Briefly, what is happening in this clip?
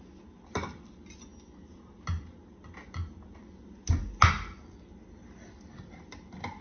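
Kitchen clatter: scattered metallic clinks and knocks of utensils and cans against the counter and sink.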